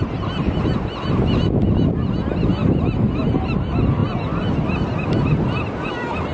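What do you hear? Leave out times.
A crowd of gulls calling together from the sea stacks, many short rising-and-falling cries overlapping without a break, over a steady low rush of wind and surf.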